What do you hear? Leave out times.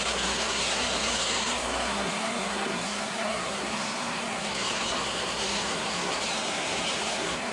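Murphy diesel engine running steadily as it powers a sawmill.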